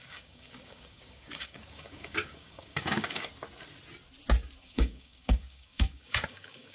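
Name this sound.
knocking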